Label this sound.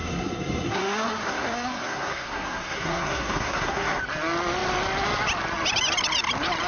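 motorcycle engine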